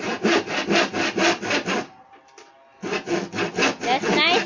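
Hand saw cutting down through a wooden board in quick, regular back-and-forth strokes, about four or five a second. The sawing stops for about a second midway, then starts again.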